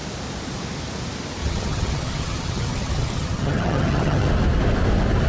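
Iguazú River's muddy water rushing over rocks in rapids, a steady rush of water. A little past halfway it switches suddenly to the much louder, deeper rush of the river pouring over the brink of one of the Iguazú Falls.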